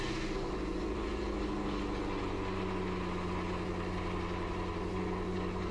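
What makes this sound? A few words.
car engine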